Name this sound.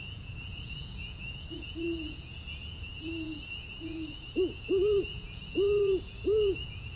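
owl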